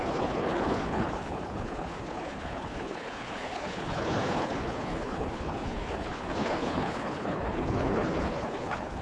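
Sea waves breaking and washing through shallow, foaming surf, swelling and easing every few seconds, with wind buffeting the microphone.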